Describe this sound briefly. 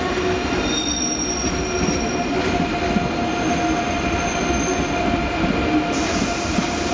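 Electric passenger trains moving slowly over station pointwork: a steady electric whine with the rumble of running gear, and a few brief high wheel squeals.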